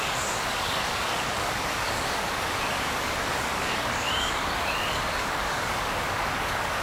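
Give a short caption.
Forest ambience.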